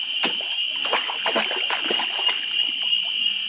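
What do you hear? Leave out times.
Water splashing and sloshing at the side of a kayak as a freshly hooked piraputanga fights on the line, in irregular small splashes.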